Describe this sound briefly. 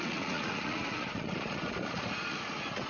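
Diesel engine of a Kato SR250SP rough-terrain crane running and revving up and down as it hoists a steel roof truss, with a few sharp knocks.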